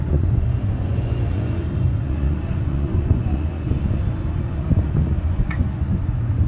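Steady low rumble of street background noise, with two sharp clicks close together about six seconds in.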